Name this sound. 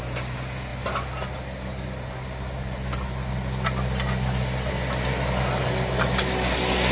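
vehicle engine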